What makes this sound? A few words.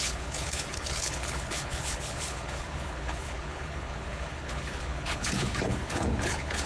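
hand tool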